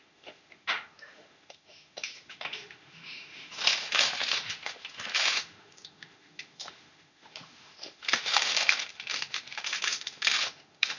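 Crisp crackling and crunching from dry noodles in a plastic bag being handled and eaten. It comes in two louder bursts, about three and eight seconds in, with scattered quieter clicks between.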